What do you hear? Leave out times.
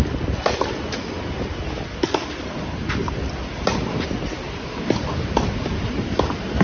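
Tennis rally on a clay court: irregular sharp pops of racket strings striking the ball, mixed with the ball bouncing, about a dozen over the stretch.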